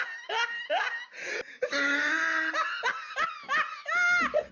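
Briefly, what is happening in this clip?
A man laughing hard.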